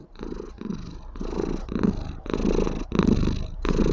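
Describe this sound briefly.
Maine Coon kitten purring loudly while being stroked.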